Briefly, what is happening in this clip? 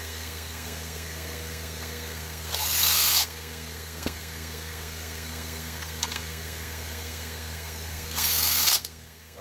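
A cordless drill spinning over a Stihl MS 290 chainsaw's two-stroke engine with the spark plug out, in four short bursts.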